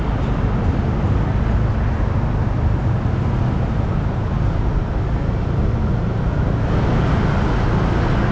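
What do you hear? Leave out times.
Steady road traffic and vehicle rumble from a drive through city streets, with no voices.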